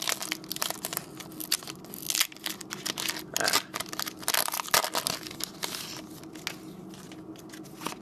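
Foil wrapper of a Pokémon Trading Card Game booster pack crinkling and tearing as it is ripped open, loudest in the middle. Then fainter rustling and clicks as the cards are taken out.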